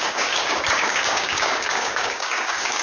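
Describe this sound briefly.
Audience applauding.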